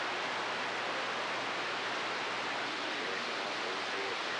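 Steady hiss of static from a Galaxy radio's receiver, the channel open with no one clearly transmitting.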